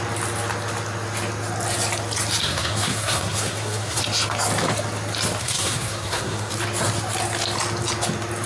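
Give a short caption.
Puppies jostling and mouthing on a hard concrete floor: scattered quick clicks and scratches of claws and teeth over a steady low hum.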